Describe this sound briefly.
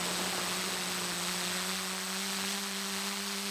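Multirotor drone's electric motors and propellers buzzing, heard from the onboard camera.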